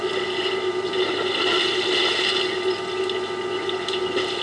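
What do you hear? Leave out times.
Elephants wading and splashing in a waterhole, a soft watery sloshing under a steady low hum and hiss.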